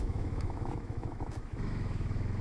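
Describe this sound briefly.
KTM 390 Adventure's single-cylinder engine and road and wind noise as the motorcycle slows onto a bridge.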